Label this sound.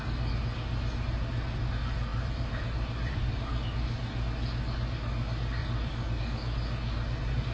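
hum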